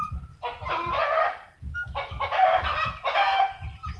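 A run of squawking animal calls, each about half a second to a second long, over a low rumble.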